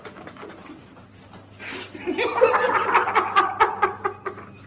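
A man laughing and chuckling, loudest from about one and a half seconds in, with quick footsteps in room slippers.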